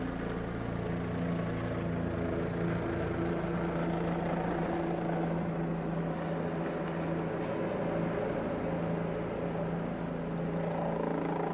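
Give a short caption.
Small rotorcraft's motors and rotors whirring steadily as it flies, heard from its onboard camera, with several steady humming tones.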